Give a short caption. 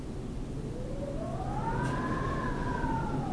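Wind on the microphone.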